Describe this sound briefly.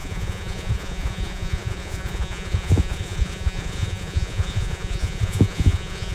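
Outdoor ambience on a rainy day.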